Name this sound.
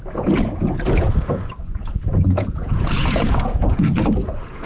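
boat hull water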